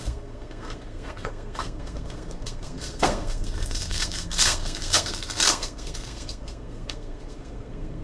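Trading card packaging being opened and the cards handled: several short bursts of wrapper crinkling and card rustling, with a few small clicks.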